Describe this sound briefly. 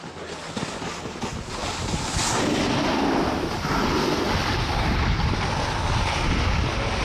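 Wind rushing over the camera microphone and a snowboard sliding and scraping on packed snow, growing as the rider gathers speed toward a jump.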